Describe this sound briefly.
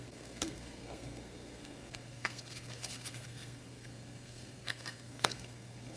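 Playing cards being drawn, slid and set down on a wooden table: scattered light snaps and taps.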